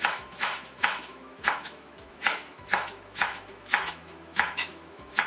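Kitchen knife slicing a carrot into matchstick strips on a bamboo cutting board: a steady run of crisp chops, about two to three a second, each cut ending in a knock of the blade on the board.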